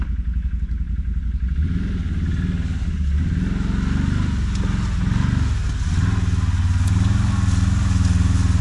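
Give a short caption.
ATV engine running, heard close up with rattling and clatter.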